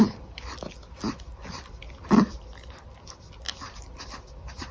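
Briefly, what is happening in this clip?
Chihuahua puppy gnawing and crunching on a hand-held chew stick.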